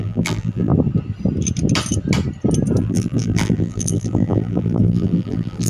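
Sharp metal clinks of a toothed timing-belt sprocket and its bolt being handled, about half a dozen scattered through, over a steady low rumble.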